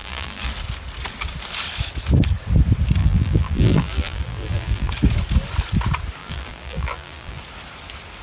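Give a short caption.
Old bramble canes being pulled out from behind wall wires and dragged through their leaves: irregular rustling with scattered small cracks, over bursts of low rumbling.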